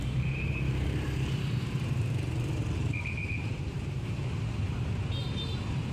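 Dense street traffic of motor scooters and motorbikes running past at close range, a steady low engine hum. A few short high beeps cut through, about half a second in, a quick run of four around three seconds in, and another near the end.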